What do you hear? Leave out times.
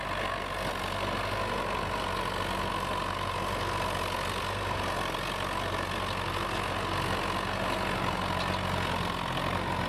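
Belarus MTZ-82 tractor's four-cylinder diesel engine running steadily under load while pulling a plough through frozen ground.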